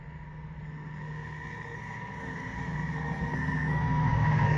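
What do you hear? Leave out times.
Freight train hauling an intermodal container train, approaching and passing at speed.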